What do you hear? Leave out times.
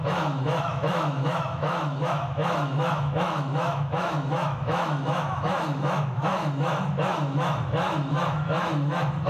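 A large group of men chanting dhikr in unison, repeating "Allah" over and over in a fast, steady rhythm that does not break.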